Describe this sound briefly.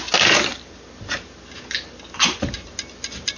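Cardboard candy packaging rustling and crinkling as it is handled.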